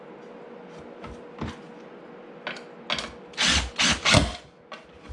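Cordless drill-driver driving a screw through a wooden seat slat into the chair frame, in four short bursts about two and a half seconds in. Light clicks of the screw being handled come before it.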